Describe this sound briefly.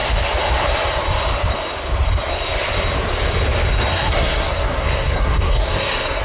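Boeing 747-8F freighter's four GEnx turbofan engines running at low taxi power: a steady jet rumble with a thin, steady high whine.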